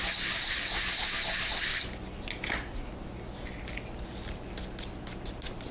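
320-grit sandpaper on a sanding block rubbing back and forth across the bottom of wooden revolver grip panels, a steady rasping that stops abruptly about two seconds in. The panels are being trued flat so they meet flush. A few faint clicks follow.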